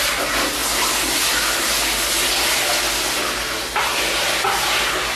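Water-mixed cutting coolant (about 5% concentrate) pouring from a plastic pail into a CNC mill's coolant tank: a steady splashing pour that tapers off near the end, with two short knocks about three and a half and four and a half seconds in.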